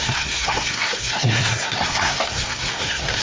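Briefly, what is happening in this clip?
Water trickling and splashing into a plastic basin from a small turning water wheel of yellow cups, a steady patter of many small splashes and drips.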